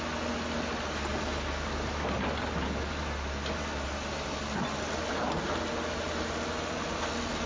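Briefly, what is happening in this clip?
Heavy diesel engine of a Zoomlion excavator running under load, its low note shifting a few times, with scattered crunching and scraping of stone and dirt as the machine works.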